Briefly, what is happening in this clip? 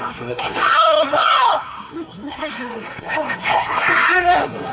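Shouts and calls from coaches and players on a football pitch, coming in bursts throughout.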